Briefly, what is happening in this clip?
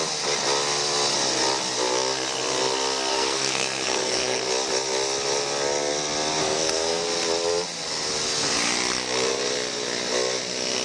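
Onboard sound of a speedway motorcycle's 500 cc single-cylinder engine at racing speed, its note rising and falling with the throttle through the bends.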